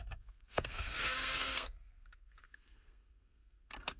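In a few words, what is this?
power drill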